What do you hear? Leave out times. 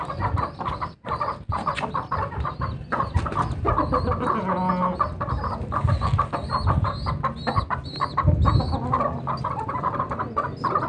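Aseel chickens clucking.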